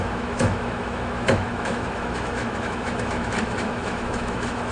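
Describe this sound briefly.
Small knife working around a largemouth bass's tail to cut the skin free, making light scattered clicks and scrapes.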